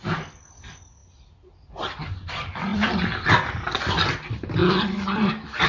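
Two dogs play-fighting, growling at each other almost without a break from about two seconds in, with a short sound just before that.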